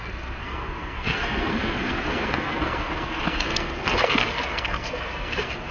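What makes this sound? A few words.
sea water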